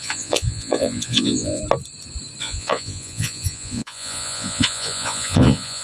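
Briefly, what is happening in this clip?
A wooden spoon knocking and scraping against earthenware bowls and a clay cooking pot, in sharp, irregular clicks and knocks. Crickets chirp steadily behind.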